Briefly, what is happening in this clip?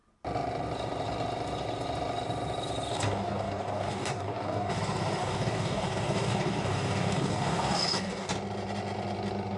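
Scattered small clicks from hand work on thin sheet metal.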